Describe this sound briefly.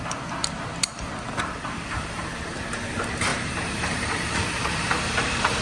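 Dodge Caliber's four-cylinder engine idling steadily, with sharp metal clinks of sockets and tools being handled in a toolbox drawer.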